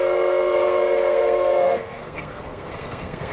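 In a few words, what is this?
steam locomotive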